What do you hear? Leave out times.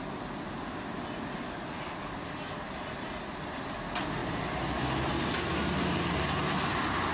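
Diesel buses and town traffic. A Dennis Trident double-decker pulls away.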